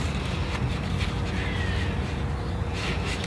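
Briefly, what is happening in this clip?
Hands handling pepper seedlings, potting soil and plastic containers during transplanting: faint rustling.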